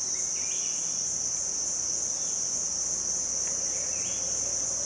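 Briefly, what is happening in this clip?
A steady high-pitched drone of a forest insect chorus.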